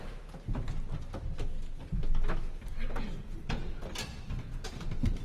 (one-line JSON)
{"title": "Sanok, orthodox church", "description": "the choir singers walking up the wooden stairs to the balkony before the ceremony", "latitude": "49.56", "longitude": "22.21", "altitude": "314", "timezone": "Europe/Berlin"}